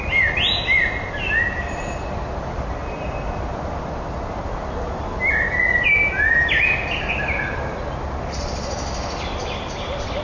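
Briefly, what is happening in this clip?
Songbirds singing over a steady background hiss.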